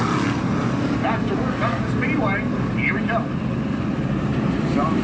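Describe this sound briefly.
A field of 358 modified dirt track cars' V8 engines running together in a steady, loud drone as the pack circles the track, with voices mixed in.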